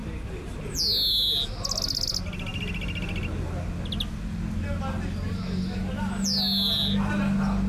Ħal Tarxien, Malta - men with birds in cages
men of all ages like to carry around their birds, this one is a poor green finch in a tiny cage (SD702, DPA4060)